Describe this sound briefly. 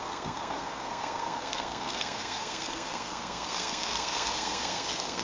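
Food sizzling on a flat steel griddle as an egg with cheese, ham slices and bean sprouts fry. A steady hiss that swells a few times, with a few sharp clicks of a metal spatula and tongs against the griddle.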